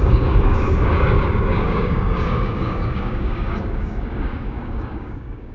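Jet airliner engine noise, a loud, deep, steady rumble that fades away gradually.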